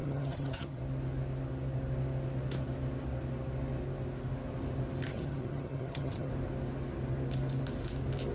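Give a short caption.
Small cardboard box being handled and opened, with scattered light clicks and rustles, and a metal spoon scraping and clinking against a ceramic bowl as powder is scooped.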